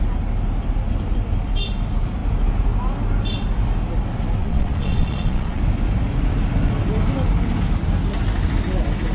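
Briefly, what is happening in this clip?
Motorised sugarcane juice crusher running steadily, its rollers and gears turning with a constant low hum and rumble. A few short clinks come near the two-thirds mark.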